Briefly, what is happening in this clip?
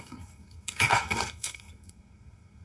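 A few light taps and paper rustles from small die-cut paper letters being pressed and nudged into place with fingertips and a pointed craft pick tool on a grid mat.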